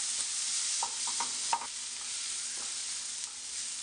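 Onion, spice and freshly added chopped tomato sizzling in oil in a non-stick frying pan while a wooden spatula stirs and scrapes it around the pan. There are a few sharper scrapes of the spatula between one and two seconds in.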